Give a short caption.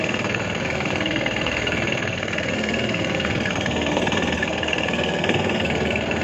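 Motorboat engine running steadily at an even speed.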